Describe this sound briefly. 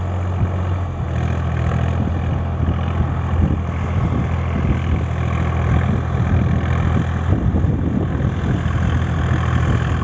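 Sonalika DI 745 III Sikander tractor's 50 hp diesel engine running steadily under load while driving a rotavator through a flooded paddy field, growing louder as it comes closer.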